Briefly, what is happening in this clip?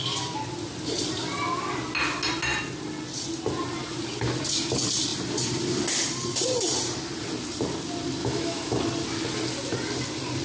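A spatula scraping and knocking against an aluminium karahi as potatoes, onions and green chillies are stirred in oil, in irregular clatters.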